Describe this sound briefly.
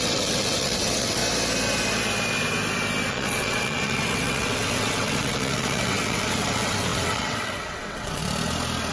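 A 2006 Mack AMI 380 hp inline-six diesel truck engine, out of the truck on a stand, running on test with a steady beat.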